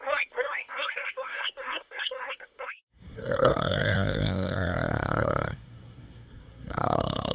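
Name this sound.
guinea pig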